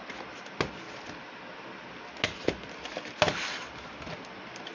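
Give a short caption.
VHS tapes being handled: scattered short clicks and clacks as the tapes and their cases are picked up and moved.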